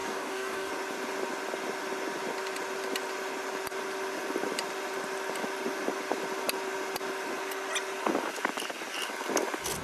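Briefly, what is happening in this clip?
Scattered light metallic clicks and taps of hand tools working the tie rod end nut and cotter pin on a car's rear suspension knuckle, over a steady hum.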